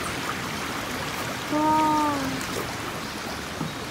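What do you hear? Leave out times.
Shallow stream flowing steadily, an even rush of water.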